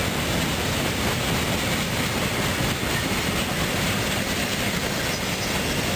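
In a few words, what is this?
freight train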